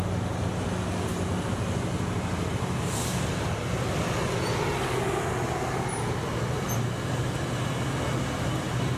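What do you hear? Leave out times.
Virginia Railway Express bilevel commuter train at the platform with its diesel running steadily.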